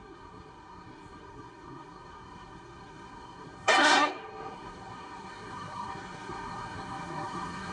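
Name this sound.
train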